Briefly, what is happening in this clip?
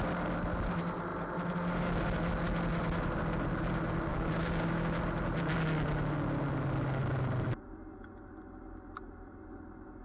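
Yamaha FZ1's inline-four engine running steadily under way, its pitch slowly falling.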